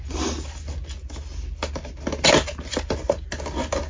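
Cardboard window box and plastic packaging of a Star Wars Black Series action figure being opened by hand: rustling and scraping with scattered clicks, and one sharp snap about two seconds in.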